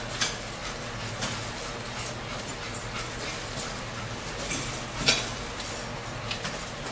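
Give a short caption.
Close-up eating sounds: chewing and smacking on a bite of turkey sausage, with a few sharp clicks, such as a fork on a plate.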